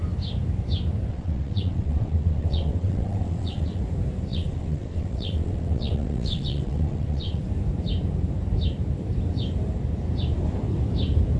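A bird calling with a long run of short, high chirps, about one and a half a second, over a steady low rumble.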